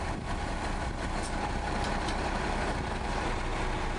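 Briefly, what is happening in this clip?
Heavy diesel truck engine running steadily at idle.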